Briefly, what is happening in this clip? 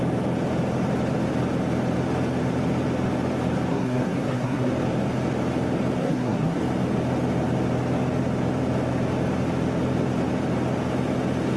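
Pitts biplane's piston engine and propeller running steadily in cruise, heard from inside the cockpit as a constant even drone with a wide rushing hiss over it.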